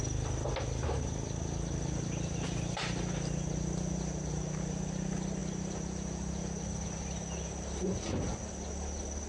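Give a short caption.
Insects, likely crickets, making a steady high-pitched drone.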